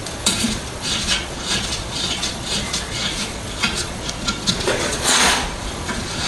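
Small clicks and scrapes of nuts and washers being fitted by hand onto the rocker cover studs. A louder, brief rushing noise comes about five seconds in.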